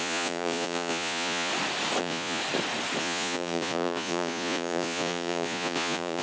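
Freight train of autorack cars rolling past: continuous wheel-on-rail noise with irregular clatter.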